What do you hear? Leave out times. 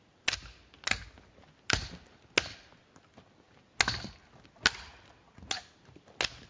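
A bow saw's metal frame struck against dead, dry conifer branches, knocking them off.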